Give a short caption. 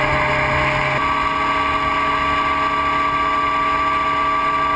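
Motorcycle engine running steadily at highway cruising speed over wind and road noise.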